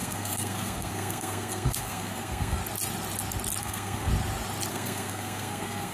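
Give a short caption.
Eating by hand: fingers working biryani rice and meat on ceramic plates, with scattered small clicks and taps. Under it runs a steady low hum.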